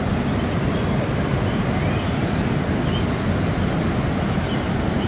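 Steady rushing of river water, with faint bird chirps now and then.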